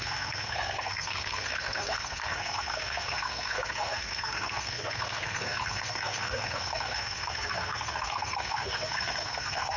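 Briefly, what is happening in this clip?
Shallow stream trickling steadily over pebbles.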